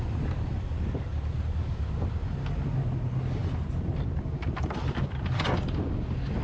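Tow boat's engine running with a steady low drone while under way, with wind buffeting the microphone in gusts.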